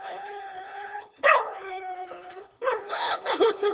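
Whippet howling: two long howls, each rising sharply and then held at one pitch for over a second, then a wavering, up-and-down warble near the end.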